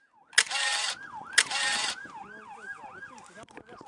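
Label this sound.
siren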